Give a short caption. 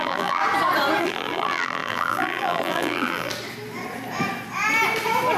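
A group of toddlers playing, their high, excited voices and shouts overlapping, with pitches sliding up and down.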